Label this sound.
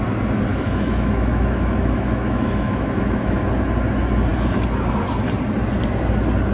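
room hum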